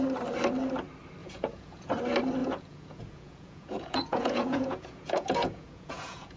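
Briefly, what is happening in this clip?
Electric sewing machine stitching through nylon poly strapping in several short runs with pauses between.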